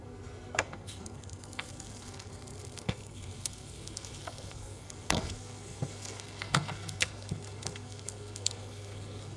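Sandwich starting to toast in a Redmond multibaker: light sizzling and crackling as the hot plates close on it, with scattered sharp clicks of the lid and latch being handled, the loudest about five seconds in, over a steady low hum.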